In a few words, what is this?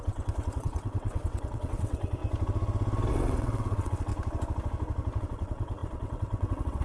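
motorcycle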